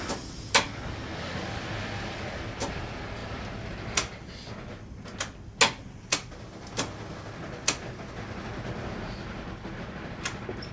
hagen, replacement train - train stops
07.01.2009 22:57 train stops, heavy noise at the elastic connection between the two wagons.
Deutschland, 7 January 2009, ~23:00